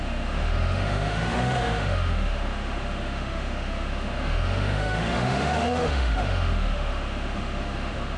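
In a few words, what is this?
trike engine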